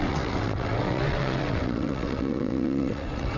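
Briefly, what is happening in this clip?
Enduro motorcycle engine revving up and down under constant throttle changes while riding a rough trail, with frequent short blips and drops in revs.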